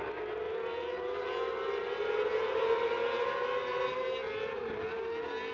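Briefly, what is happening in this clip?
A pack of mini sprint cars racing on a dirt oval, several engines at high revs overlapping, their pitches wavering up and down as the cars go through the turns.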